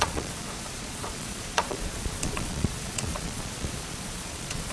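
Light, irregular clicks, about ten of them, from buttons being pressed on a Radiomaster TX16S radio transmitter, over a faint steady background hiss.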